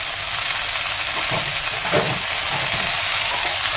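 Chopped radish greens frying in a little hot oil in a kadai, with a steady sizzling hiss.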